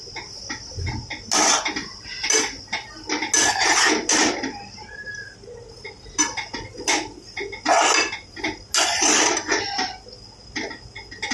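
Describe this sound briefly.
A spatula scraping and knocking against a kadhai as mashed, spiced potato filling is stirred and mixed, in irregular strokes with short pauses.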